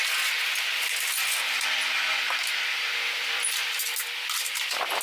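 Hand tools and plastic organizers being handled and set down on a plastic shelf: scattered light clicks and clinks, with a busier cluster about four seconds in.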